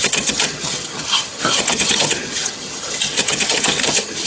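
Metal spoon stirring a spice paste in a ceramic bowl, clicking and scraping against the bowl in quick, irregular runs of light clicks.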